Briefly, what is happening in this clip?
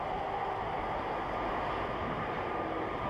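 Airbus A321LR jet engines at take-off thrust: a loud, steady jet roar with a high fan whine that slowly falls in pitch.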